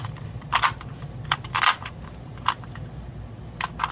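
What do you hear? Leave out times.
Plastic 3x3 Rubik's Cube being turned by hand: sharp clicks of the layers snapping round at irregular intervals, sometimes several in quick succession.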